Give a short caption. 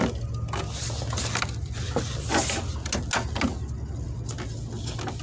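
Scattered clicks, knocks and rustles.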